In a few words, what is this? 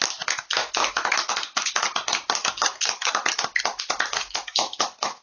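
clapping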